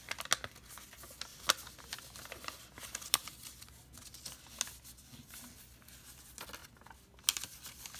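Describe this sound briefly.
A sheet of origami paper, brown on one side and white on the other, being folded and creased by hand. It gives an irregular rustling and crinkling, with short crisp scrapes as the folds are pressed flat.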